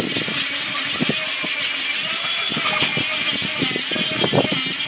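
Clay roof tiles clinking and knocking irregularly as they are set in place, over a steady high-pitched buzz.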